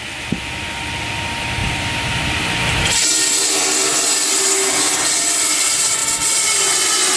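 Sawmill band saw running with a steady hum; about two and a half seconds in its blade bites into a log fed along the table, and a loud, even hiss of sawing wood lasts until it stops just before the end.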